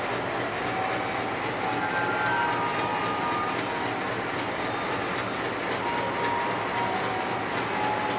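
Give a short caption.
GE U18C (CC 201) diesel-electric locomotive's engine running at idle.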